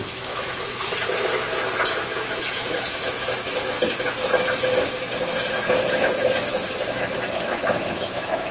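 Small clicks, taps and light rustling as things are handled at a kitchen shelf, over a steady hiss, with a faint hum through the middle of it.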